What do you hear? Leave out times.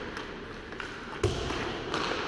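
Ice hockey practice in an indoor rink: pucks and sticks striking the ice, boards and glass in sharp, irregular knocks, some ringing out in the arena, with skate blades scraping the ice over a steady background noise.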